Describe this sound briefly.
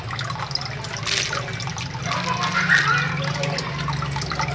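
Water running and splashing steadily in a small backyard catfish pond.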